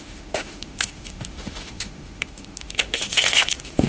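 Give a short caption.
Packaging of a mystery toy pack being torn open and handled.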